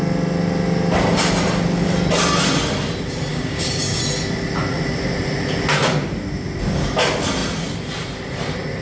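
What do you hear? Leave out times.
Haemmerle TS12 hydraulic guillotine shear running, its hydraulic pump motor humming steadily, with several sharp clunks as the machine cycles.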